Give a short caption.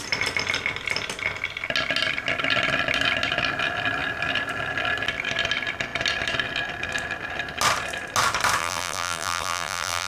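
Marbles running on a wooden marble run.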